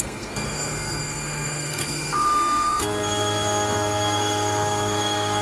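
Anycubic Mega Pro 3D printer's stepper motors whining as the machine homes and runs its Z-axis leveling before a laser engraving starts. A small click near the start, then steady whining tones that change pitch about half a second in and again about two and a half seconds in as the moves change.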